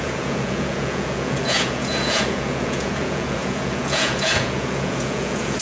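Brief scraping rasps, mostly in pairs, from a screw being worked by hand through a plastic mounting plate into the wall, over a steady low hum.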